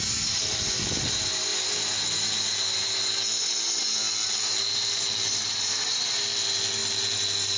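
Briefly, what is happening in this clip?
Hand-held electric angle grinder cutting a groove into a masonry block wall for electrical conduit, running continuously with a steady high whine.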